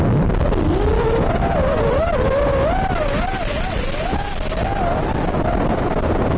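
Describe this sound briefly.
Racing quadcopter's Emax RS2205-S 2600kv motors spinning DAL Cyclone 5046 three-blade props, heard from the onboard microphone: a whine whose pitch rises and falls quickly with the throttle, over a steady rumble of wind and prop wash.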